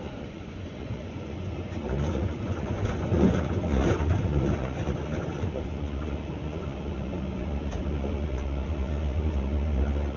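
Bus engine and road noise heard from inside the cab while driving, a steady low rumble that swells around three and a half seconds in. A brief high beep sounds near the end.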